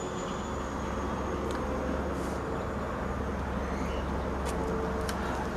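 Steady low hum under a faint even background hiss, with a couple of faint ticks.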